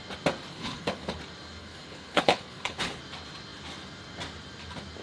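Metal clanks and clicks as roller conveyor rails on a C-17 cargo floor are pushed and knocked into place by hand, the loudest a double clank about two and a half seconds in.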